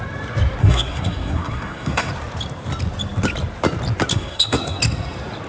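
Badminton rally: a string of sharp shuttlecock hits off rackets at irregular intervals, with short shoe squeaks on the court and a low crowd hum underneath.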